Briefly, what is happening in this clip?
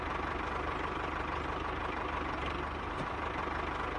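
Steady engine-like running drone of a DIY mini tractor as it drives, with a fast even low pulse and a couple of faint clicks.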